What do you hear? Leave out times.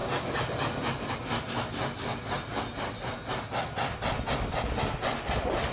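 Rail vehicle running along the track, a steady rumbling rattle with many small clacks, as heard from on board.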